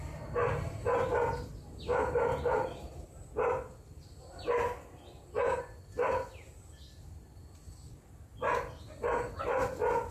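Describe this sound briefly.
A dog barking repeatedly in quick runs of two or three barks, with short pauses between the runs.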